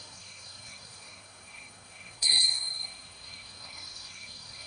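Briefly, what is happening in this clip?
Crickets chirping steadily, a regular train of short high pulses, with faint bird chirps in the background.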